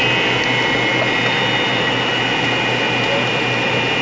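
Steady cabin noise of an American Airlines MD-80 taxiing, with its rear-mounted Pratt & Whitney JT8D engines giving a steady high whine over a low hum and the rush of cabin air.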